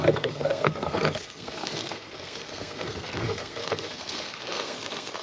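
A long dead tree branch dragged along the ground through dry grass and brush, scraping and rustling unevenly, loudest about half a second in.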